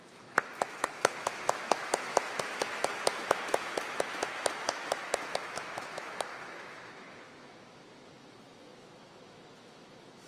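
Audience applauding, with one person's claps much louder and closer than the rest, keeping a steady beat of about four or five a second. The applause starts about half a second in and dies away over a few seconds after the close claps stop.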